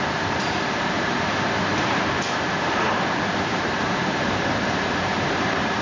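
Steady machine drone and hiss of radio-frequency plywood-bending presses and their generator running, with a faint steady whine and a few light clicks.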